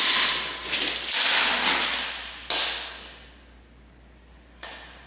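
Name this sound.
tape measure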